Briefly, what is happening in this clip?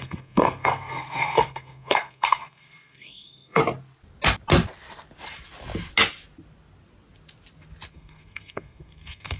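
Hands handling a boxed watch set.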